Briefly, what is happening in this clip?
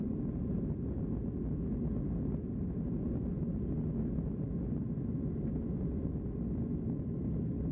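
Airliner's jet engines at takeoff thrust, heard from inside the cabin: a loud, steady low roar through the takeoff run and climb-out.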